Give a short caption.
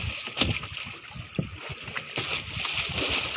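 Sea water splashing and slapping irregularly against the hull of a small wooden fishing boat on choppy water.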